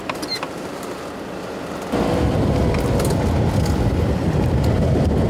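Off-road vehicle driving over desert sand, heard from inside the cab. It starts as a faint drone, and about two seconds in a loud, steady rumble of engine and tyres takes over.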